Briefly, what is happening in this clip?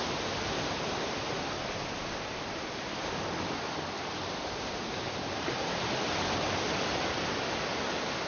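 Mediterranean surf.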